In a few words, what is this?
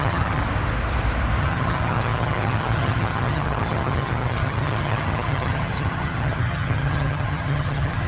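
turboprop aircraft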